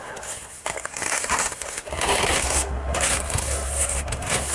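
House wrap and blue self-adhered membrane crinkling and rustling in irregular bursts as they are pressed and tucked into place by hand, with a sharp crackle a little before the end.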